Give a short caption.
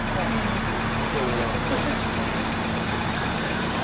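A bus engine runs with a steady low hum amid city traffic noise, heard from the open top deck of the bus.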